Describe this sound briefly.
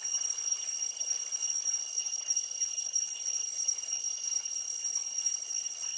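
Chorus of insects in the forest at dawn giving a steady, shrill, penetrating drone on two constant high pitches.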